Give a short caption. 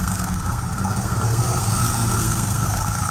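Motorcycle engines running steadily as a column of bikes rides along a street, heard from one of the motorcycles in the group.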